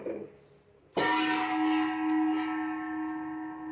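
A metal object struck once about a second in, ringing on like a bell with a strong low tone and several higher ones, fading only slowly.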